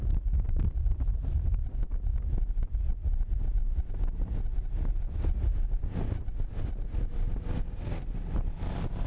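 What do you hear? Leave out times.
Wind buffeting the microphone on a moving motor scooter, with engine and road noise beneath.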